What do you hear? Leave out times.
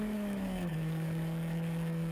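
MEV Rocket's engine running hard at track speed. Its pitch climbs slowly under acceleration.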